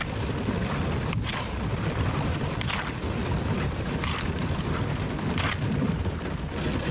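Kayak paddle strokes, the carbon blade dipping and splashing into the canal water about every one and a half seconds, over a steady low wind noise on the microphone.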